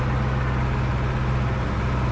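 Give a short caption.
Case IHC 844 XL tractor's four-cylinder diesel engine running steadily at constant speed while mowing, heard from inside the cab.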